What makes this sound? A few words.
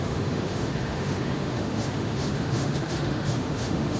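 paintbrush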